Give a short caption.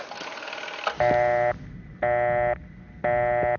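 Red rotary-dial desk telephone being dialed: ten digits, each dial turn ending in a sharp click as it spins back, over a steady line hiss.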